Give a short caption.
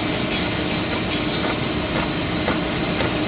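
Milling machine running a boring bar that cuts the bore of a forklift steering axle housing.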